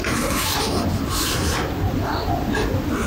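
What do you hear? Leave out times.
Black marker drawing lines on paper.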